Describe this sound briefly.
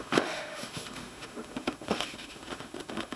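Plastic fog light bezel on a Subaru Crosstrek's front bumper being pulled by a gloved hand, creaking and rustling with several sharp clicks as its retaining clips are worked loose.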